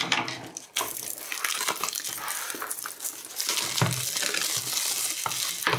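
Plastic shrink-wrap crinkling and crackling as it is cut with scissors and pulled off a cardboard box, with many small clicks through the crackle.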